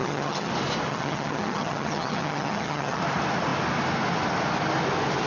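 Steady road traffic noise, with a few faint, short high calls from Japanese pied wagtails (white wagtails) gathering at their roost: one about half a second in, a couple around two seconds in, and one near the end.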